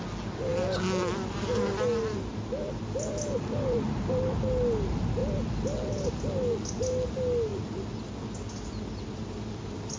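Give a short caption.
Honeybees buzzing at the hive entrance.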